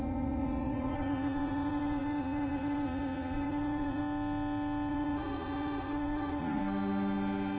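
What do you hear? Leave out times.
Several truck air horns sounding together in long, overlapping steady tones.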